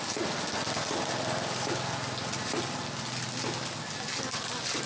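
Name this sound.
cleaver chopping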